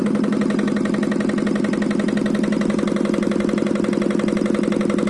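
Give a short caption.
Generator engine running steadily at constant speed, with a fast, even firing pulse.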